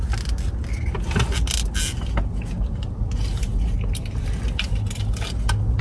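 Small plastic clicks and scrapes of a ranch dipping cup being handled and squeezed to get the dressing out, over a steady low hum in the car cabin.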